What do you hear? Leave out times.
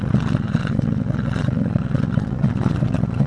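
Yamaha RX100's two-stroke single-cylinder engine running under load on a rough, stony dirt track.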